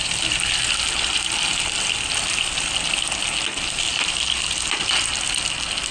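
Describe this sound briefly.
Spice-marinated chicken pieces deep-frying in a wok of hot oil: a steady sizzle with a few sharp pops.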